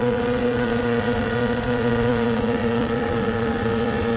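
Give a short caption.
Kawasaki ZX-10R inline-four with an SC-Project exhaust running at steady high revs.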